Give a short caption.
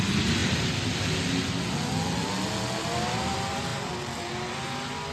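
Several demolition derby cars' engines running loud together.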